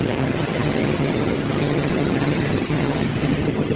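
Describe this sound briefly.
Lake Erie waves breaking and washing along the shore in a steady rush that swells and eases, with wind buffeting the microphone.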